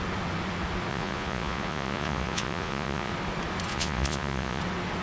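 Steady low hum in the background, with a few faint light clicks from a tape measure and marker being handled against a steel air compressor tank.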